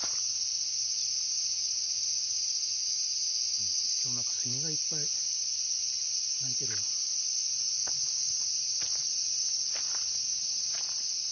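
Dense chorus of cicadas, a steady, high-pitched hiss-like buzz that stays level throughout. A voice is heard briefly twice near the middle, and there are a few faint clicks.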